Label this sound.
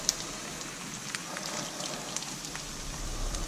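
frying food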